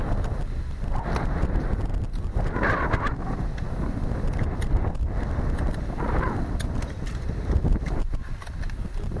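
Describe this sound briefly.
Heavy rumble of wind and handling on a body-worn camera microphone while the wearer runs.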